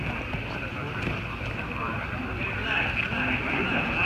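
Indistinct voices of onlookers in a large gym hall over a steady background din.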